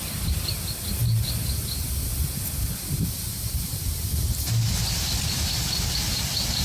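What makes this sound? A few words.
insect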